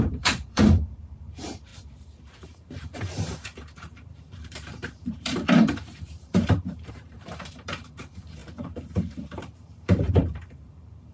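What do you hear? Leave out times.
Handling noises from tidying a bedroom.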